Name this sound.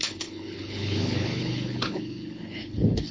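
engine cover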